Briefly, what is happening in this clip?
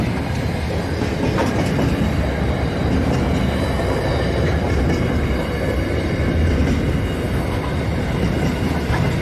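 Freight train of container-carrying wagons rolling steadily past, a continuous rumble of wheels on the rails.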